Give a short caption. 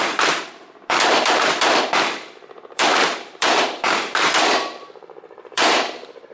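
Handgun shots fired in rapid pairs and strings.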